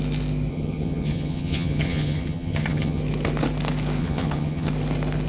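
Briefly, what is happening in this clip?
Reformed gym chalk blocks crumbling in squeezing hands: irregular soft crackles and crunches as the powdery chalk breaks apart.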